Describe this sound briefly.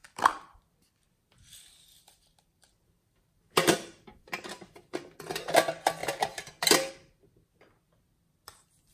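Close-up handling of plastic slime supplies, a clay piping bag and containers: scattered clicks, taps and scrapes.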